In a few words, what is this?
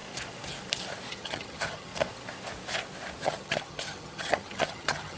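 spoon stirring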